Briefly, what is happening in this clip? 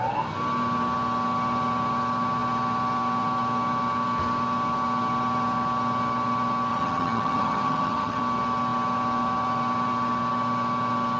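RIKON 10-326 14-inch belt-driven bandsaw switched on.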